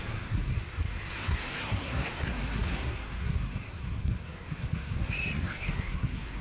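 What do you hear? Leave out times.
Surf washing onto a sandy beach, with wind buffeting the microphone in a steady low rumble.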